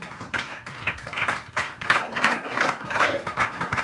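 Light, scattered hand clapping from a small crowd, with voices chatting underneath.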